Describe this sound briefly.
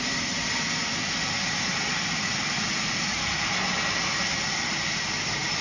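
Sawmill band saw running steadily, its blade ripping a shisham log into planks, with a continuous high hiss and whine.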